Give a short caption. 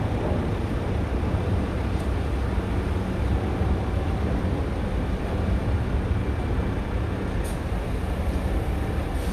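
Scania R tractor unit's diesel engine idling steadily, a continuous low hum.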